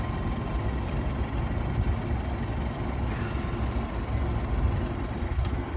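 Steady low rumble, like an engine running at idle, with a faint steady tone above it.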